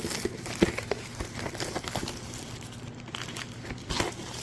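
Plastic shrink-wrap on a cardboard box crinkling and crackling irregularly as a hand grips and handles it, with a few sharper clicks.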